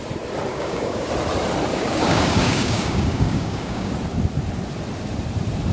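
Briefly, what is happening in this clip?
Ocean waves breaking over a rocky shoreline, surf washing and foaming between the rocks.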